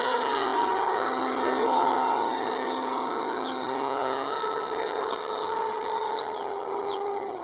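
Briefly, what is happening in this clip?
Electric brushless outrunner (2208, 1800 kV) driving a 7x4 folding propeller on an RC flying wing in flight: a steady motor whine with several overtones.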